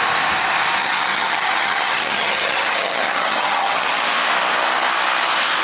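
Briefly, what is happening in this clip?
Light aircraft's piston engine and propeller running.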